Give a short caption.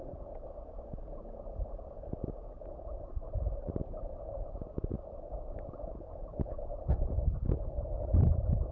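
Underwater sound picked up by a snorkeler's camera: water rushing and gurgling, with scattered clicks and knocks.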